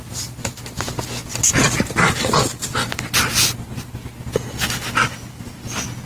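A Rottweiler puppy and a larger black dog playing on grass, with dog panting and irregular scuffling. A busier burst of rustling comes about one and a half to three and a half seconds in, with two sharp clicks.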